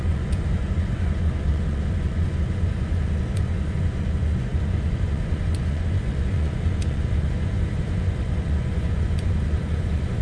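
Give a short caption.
A heavy diesel engine idling steadily: a deep, even rumble.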